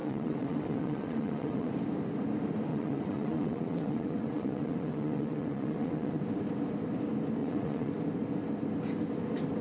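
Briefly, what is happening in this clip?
Cabin noise inside an Airbus A319-112 descending to land: the steady, even drone of its CFM56 turbofan engines and the airflow past the fuselage.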